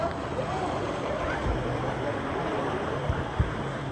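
Churning water-park river water rushing and sloshing around a camera held at the surface, with a low rumble on the microphone and faint voices of other riders. A couple of dull knocks near the end.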